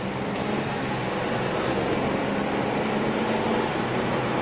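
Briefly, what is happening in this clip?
Car engine and tyre road noise heard from inside the cabin.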